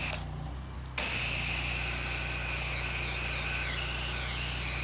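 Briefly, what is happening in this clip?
Pressure washer in use: a steady low engine hum.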